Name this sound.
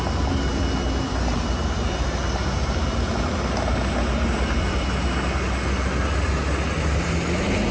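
electric truck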